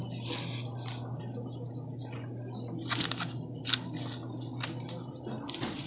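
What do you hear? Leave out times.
Keys jingling as they are put down.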